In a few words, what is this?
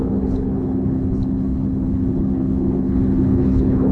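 drone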